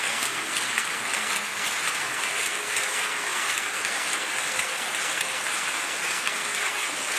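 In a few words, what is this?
power loom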